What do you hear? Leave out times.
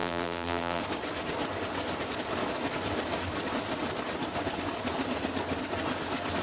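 Hotpoint front-loading washing machine in a violent spin, its cabinet shaking hard and rattling and banging in a dense, steady clatter over a running hum. The heavy shaking is the sign of a badly unbalanced drum.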